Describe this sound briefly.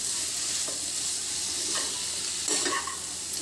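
Bitter gourd and onion masala frying with a steady sizzle in a non-stick kadai while a perforated steel spatula stirs it. The spatula makes irregular scrapes and taps against the pan.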